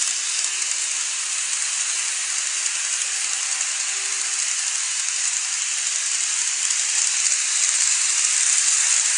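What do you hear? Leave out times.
N-gauge model trains running on plastic viaduct track: a steady whirring hiss of wheels and motors.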